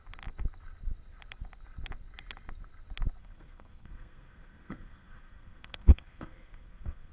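Irregular clicks, knocks and footsteps of people walking along a street, with a few heavy low thumps of wind or handling on the microphone. Faint steady high tones come in about halfway through.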